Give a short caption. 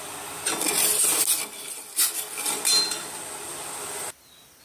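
A metal spoon scraping and clinking against a stainless steel pot of white granules, with several sharp clinks, over a steady hum.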